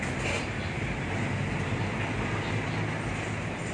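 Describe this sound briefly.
Steady street traffic noise: a constant low engine rumble with road noise and no breaks.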